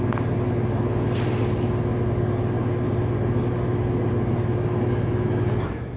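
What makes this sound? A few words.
machine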